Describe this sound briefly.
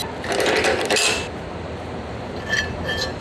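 Steel fabricated parts knocking and clinking together as they are handled and fitted: a round steel plate, a pivot pin and a square-tube arm on a steel table. A string of separate sharp metallic clanks with a ringing tail.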